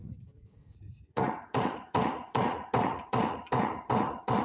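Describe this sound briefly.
Hammer blows on a wooden window frame as it is fixed in place.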